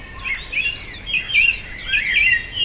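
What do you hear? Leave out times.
A chorus of many songbirds chirping and warbling, with fast high trills now and then.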